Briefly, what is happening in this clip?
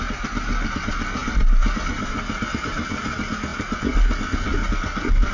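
Enduro dirt bikes idling at a standstill, heard faintly and muffled.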